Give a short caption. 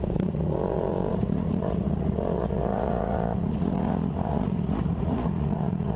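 Off-road dirt bike engine, heard close up from on board, running hard and rising and falling in pitch as the throttle is worked. Scattered knocks and rattles from the bike over the rough trail.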